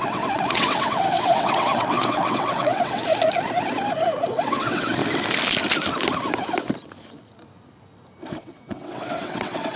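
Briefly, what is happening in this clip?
Electric motor and geared drivetrain of an Axial SCX10 RC crawler whining as it drives through swamp water and weeds, the pitch wavering up and down with the throttle over a splashing hiss.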